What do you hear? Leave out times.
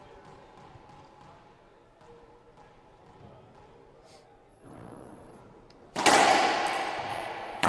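Racquetball rally: the hollow rubber ball is struck by the racquets and cracks off the court walls.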